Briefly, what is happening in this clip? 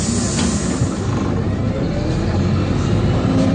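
Cabin noise of a LiAZ-5292.67 CNG city bus under way: a steady engine and drivetrain rumble.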